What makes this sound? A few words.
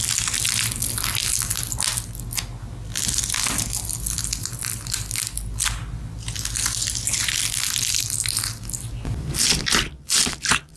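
slime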